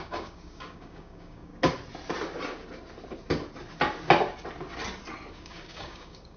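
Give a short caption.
Packaging and accessories of a camera kit being handled: irregular rustling with scattered clicks and knocks.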